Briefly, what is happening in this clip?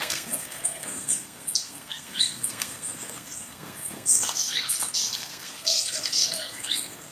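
Hummingbirds at a nectar feeder.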